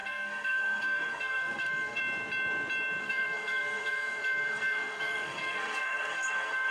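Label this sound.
crossing bell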